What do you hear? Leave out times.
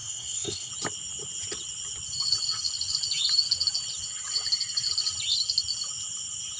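A steady high-pitched chorus of night insects.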